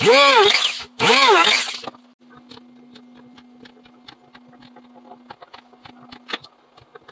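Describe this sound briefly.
Handheld rotary tool with a small drill bit run in three short bursts, each spinning up and winding back down, drilling tuner-screw pilot holes into a wooden guitar headstock. Faint clicks and taps of handling follow.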